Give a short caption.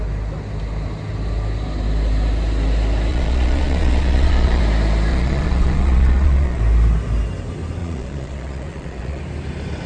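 Diesel multiple unit railcar running at a station platform.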